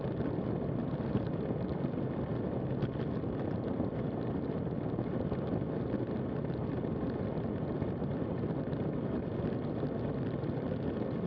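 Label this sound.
bicycle riding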